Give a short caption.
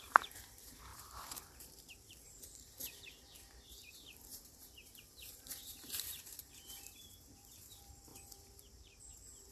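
Occasional faint, soft clucks from young chickens foraging, over quiet outdoor background with scattered small clicks.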